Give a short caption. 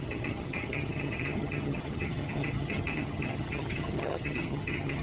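A moving vehicle's engine hums steadily underneath rapid, uneven rattling and clicking as it rolls along a road.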